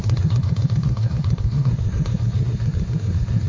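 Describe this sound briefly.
2012 Victory High Ball's V-twin running steadily and loudly through aftermarket Zoomies exhaust pipes, just after start-up.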